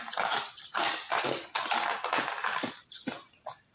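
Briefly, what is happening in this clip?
Hard clear ice being crunched between the teeth: dense, rapid cracking and crunching.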